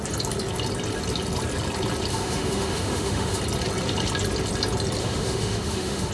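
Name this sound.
running liquid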